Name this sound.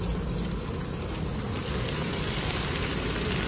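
deep frying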